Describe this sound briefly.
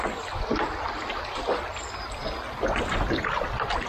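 Canoe paddle strokes in river water.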